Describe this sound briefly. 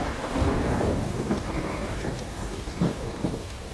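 Thunder over a steady hiss and crackle.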